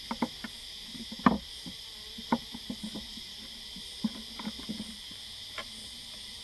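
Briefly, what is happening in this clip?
Wooden hive frames knocking and clicking against a nuc box as a frame is pried loose and lifted out.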